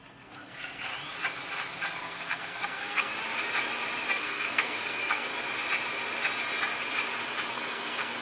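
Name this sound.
blender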